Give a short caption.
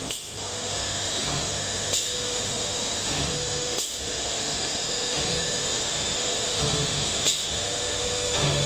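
CNC router spindle cutting a wood panel: a steady, drill-like whine with hiss.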